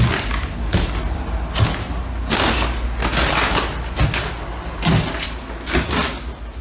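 Footsteps climbing an oak staircase wrapped in plastic sheeting: a low thud roughly every second, with the plastic rustling and crinkling underfoot.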